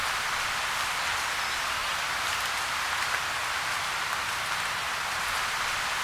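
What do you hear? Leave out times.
A steady, even hiss of outdoor ambient noise that sounds like rain.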